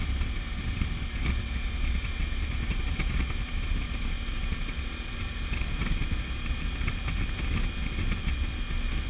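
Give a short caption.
Suzuki V-Strom DL1000's V-twin engine running steadily at road speed, heard under a constant low wind rumble on the bike-mounted camera's microphone.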